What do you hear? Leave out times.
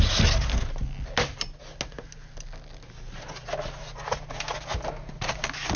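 Rigid polystyrene foam insulation board being handled and a caulking gun laying foam board adhesive: scattered scrapes, creaks and clicks.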